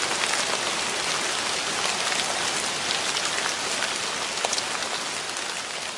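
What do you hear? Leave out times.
Steady rain patter.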